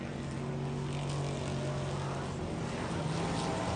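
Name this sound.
truck engine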